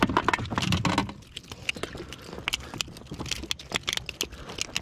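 Fishing tackle being handled: a run of irregular clicks and rattles.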